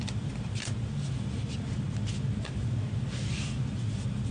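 Trading cards being handled and slid against one another, with a few sharp card snaps, the loudest about a second in, and a short sliding rustle past the middle. A steady low hum runs underneath.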